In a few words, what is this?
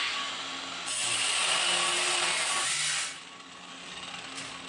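power tool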